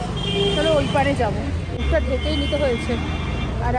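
Street traffic: steady low engine rumble from passing vehicles, heaviest about two seconds in, under a woman talking.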